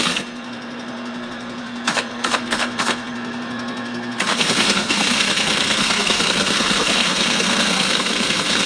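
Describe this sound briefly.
Teletype ASR 33 typing and printing at 110 baud.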